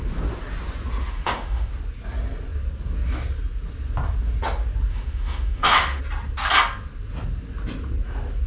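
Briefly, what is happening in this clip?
Clatter of hard household objects being handled.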